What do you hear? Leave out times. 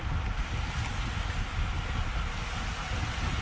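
Wind buffeting a GoPro's microphone on a road bike at race speed: a steady low rumble with a rushing hiss.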